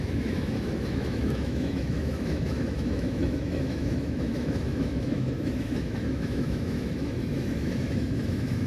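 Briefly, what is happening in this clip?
Freight cars of a mixed manifest train rolling past: a steady rumble of steel wheels on the rails.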